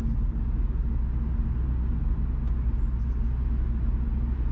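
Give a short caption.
BMW Z4 E85 roadster driving along with the roof down, heard from the open cabin: a steady low rumble of engine and road noise.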